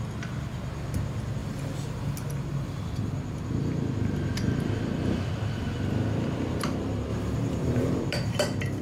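Metal parts of a PS120 starter motor clinking and rattling as they are shaken and worked together by hand to spread fresh oil, with a few sharp metallic clicks, the loudest near the end, over a steady low hum.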